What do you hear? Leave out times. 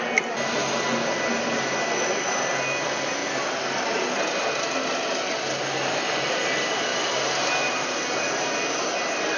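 Wood lathes running while turners cut spinning wood with hand gouges, over a steady background of voices.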